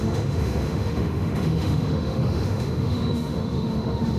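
BKM 43300D trolleybus heard from inside the cabin while moving: a steady low rumble of tyres and body. A thin, high, steady whine sets in about two seconds in.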